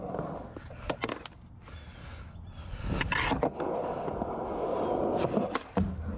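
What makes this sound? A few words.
skateboard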